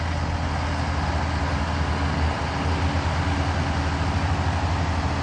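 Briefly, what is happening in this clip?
Heavy machinery diesel engines running steadily, a deep, even drone that holds one speed.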